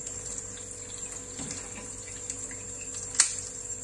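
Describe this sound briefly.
Fish being scaled and cleaned by hand.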